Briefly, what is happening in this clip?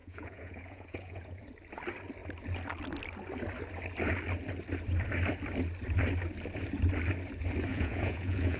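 Seawater splashing and rushing over a surfboard-nose action camera, with wind buffeting its microphone in a heavy low rumble.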